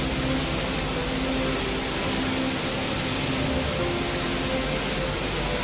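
Steady, loud, even noise of a running maize flour mill's machinery (roller mills, fans and the flour filling line), with a few faint held tones that come and go.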